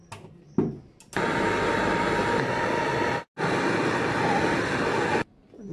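Compressed gas blown from a hose through a refrigerator's copper tubing, rushing out as a loud, steady hiss. It comes in two blasts with a short break in the middle, the first starting about one and a half seconds in, after a few light handling clicks.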